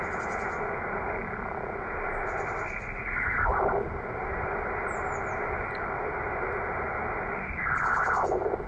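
Shortwave receiver static from a Yaesu FT-450D transceiver's speaker on the 80-metre band, tuned where no station is heard: steady, muffled hiss. Twice, about three and eight seconds in, a swish of noise sweeps down in pitch.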